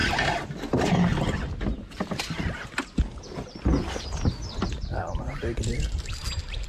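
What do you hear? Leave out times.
A bass being reeled in on a spinning rod and splashing at the surface beside a boat, with many small clicks and knocks from the reel and gear.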